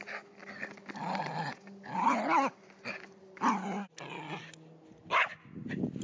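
Silky terrier growling and barking in short bursts while tussling with a ball, with one sharp, louder bark about five seconds in.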